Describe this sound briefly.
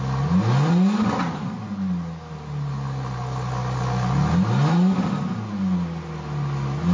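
Ferrari 458 Italia's naturally aspirated V8 idling through an Fi Exhaust valvetronic catback with catless downpipes, the exhaust valves closed.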